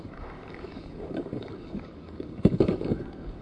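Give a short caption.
Knocks and thumps of fishing gear being handled on an inflatable boat.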